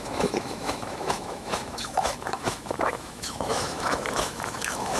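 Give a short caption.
Ice being bitten and chewed close to a clip-on microphone.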